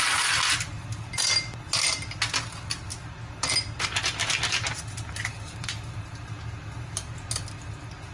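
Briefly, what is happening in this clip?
Iced coffee poured from a plastic pouch over ice cubes in a glass.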